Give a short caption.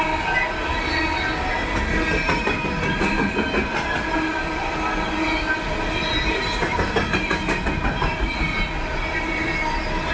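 Freight train of hopper cars rolling past close by: a steady rumble of steel wheels on rail, with short clicks as the wheels cross rail joints and several steady high-pitched wheel-squeal tones over the top.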